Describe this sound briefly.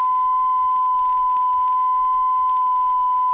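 Steady 1 kHz reference-level test tone played from a vinyl stereo test record, with faint overtones.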